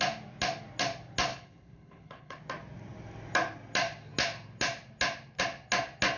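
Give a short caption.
Hammer nailing together a laminated-board box frame.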